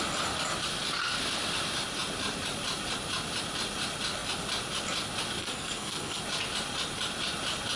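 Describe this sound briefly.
Busch H0f field-railway model locomotive running slowly with peat wagons on a short test track.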